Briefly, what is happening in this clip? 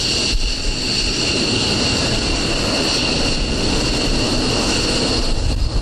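F-15 fighter's twin jet engines running steadily on the ground: a continuous high turbine whine over a broad rushing noise, holding level throughout.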